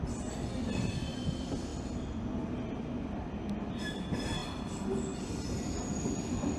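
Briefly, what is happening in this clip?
ICE high-speed train rolling slowly by with a steady low rumble, its wheels squealing on the curved track in several high-pitched tones that come and go.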